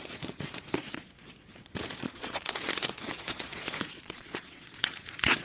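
Plastic bubble wrap and crumpled paper packing crinkling and rustling as a box is rummaged through by hand, with sharper crackles just after the start and again near the end.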